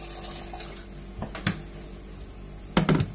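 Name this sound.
pouring water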